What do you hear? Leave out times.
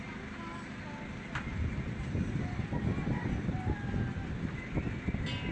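Motorized sampan's engine running at low speed, with water washing along the wooden hull as the boat moves along the riverbank.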